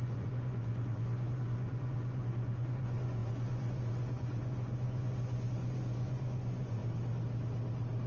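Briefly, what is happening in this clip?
Ship's engine running with a steady low hum that does not change.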